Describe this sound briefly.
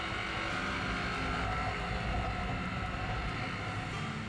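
Sport motorcycle's engine running at a fairly steady, moderate throttle, heard from on the bike, with wind and road noise.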